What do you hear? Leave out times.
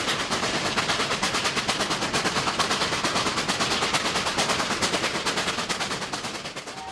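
NSW 38 class steam locomotives working hard: a fast, even stream of exhaust beats mixed with wheel and rail noise.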